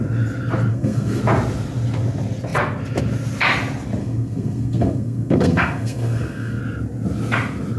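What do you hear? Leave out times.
Scattered knocks and clacks, about eight in all.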